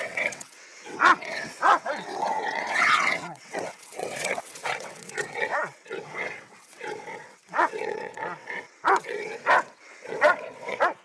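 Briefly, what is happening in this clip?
A hog squealing while dogs that have caught it bark. The cries come in long wavering stretches, cut through by many short, sharp barks.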